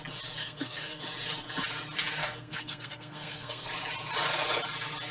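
Small craft iron sliding over brown kraft paper laid on a t-shirt: a faint rubbing scrape of the soleplate on paper in repeated strokes. The heated paper is drawing leftover heat-transfer vinyl adhesive up out of the fabric.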